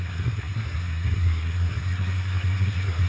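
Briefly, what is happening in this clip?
Car driving at a steady speed, heard through a camera mounted on the outside of the car: a heavy low rumble of wind and road noise with a steady hiss above it.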